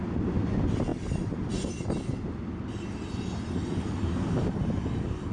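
Black ethanol tank cars of a Norfolk Southern freight rolling past close by: a steady rumble of steel wheels on rail with clacking over the rail joints. A high wheel squeal comes in a few times, longest from about two and a half to four and a half seconds in.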